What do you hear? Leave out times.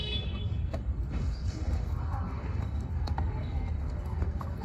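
Dog eating dry kibble: scattered crunches and sharp clicks.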